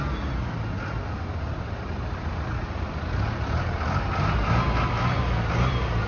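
Several tractors' diesel engines idling together, a steady low-pitched running sound with no clear change.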